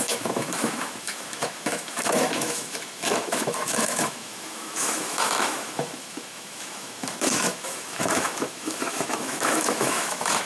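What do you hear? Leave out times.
A Morakniv FireKnife slicing through packing tape on a cardboard shipping box, with irregular scrapes, clicks and taps as the box is handled.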